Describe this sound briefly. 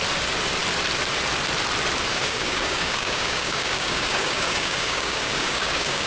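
Steady rain falling: an even hiss with individual drops ticking sharply here and there.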